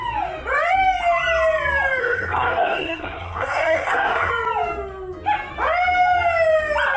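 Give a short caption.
A man and two dogs, a yellow Labrador and a brown poodle, howling together.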